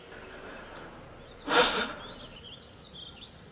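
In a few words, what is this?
paper pages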